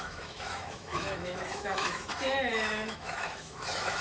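A metal spoon scraping and clinking against an aluminium pot as milk is stirred into hot oil. A brief voice sounds in the background about midway through.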